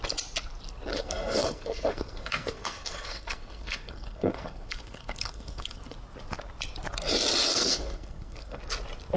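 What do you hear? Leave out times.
Close-up slurping and chewing of instant ramen noodles: wet chewing with many small clicks, broken by four longer, louder slurps.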